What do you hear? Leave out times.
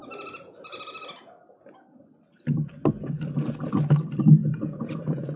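Birds at a wooden feeder tray.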